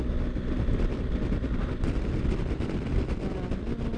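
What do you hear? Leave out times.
BMW GS boxer-twin motorcycle running under way.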